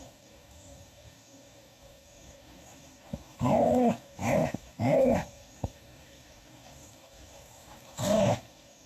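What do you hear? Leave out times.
Scottish terrier barking.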